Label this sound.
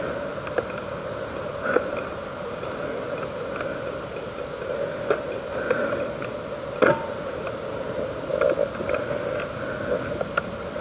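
snap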